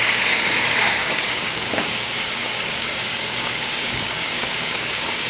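A fresh batch of chicken wings deep-frying in hot oil in a pot: a steady sizzle, a little louder in the first second.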